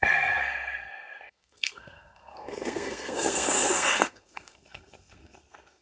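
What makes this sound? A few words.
person eating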